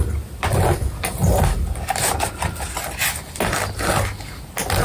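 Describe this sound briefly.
A foam sponge dauber dabbed and rubbed over a paper art-journal page raised with texture paste.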